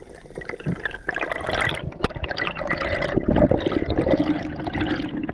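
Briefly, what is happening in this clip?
Underwater water noise around a spearfisher's camera: bubbling and gurgling with scattered sharp knocks as the speared fish is handled on the spear shaft.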